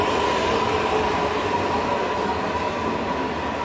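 Beijing Subway DZK16 train pulling into the platform and slowing, its running noise carrying a steady whine that slowly fades as it loses speed.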